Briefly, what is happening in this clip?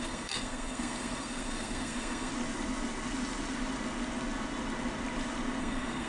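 A steady hiss over a low hum.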